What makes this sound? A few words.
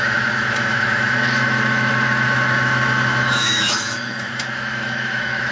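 table saw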